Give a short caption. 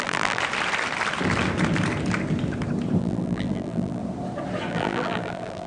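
Live theatre audience applauding and laughing.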